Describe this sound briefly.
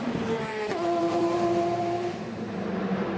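Vanwall Vandervell 680 hypercar's Gibson GL458 4.5-litre V8 racing engine at full race pace, passing close by several times. Its note steps up and down with the gear changes, and it rises and falls as the car goes past.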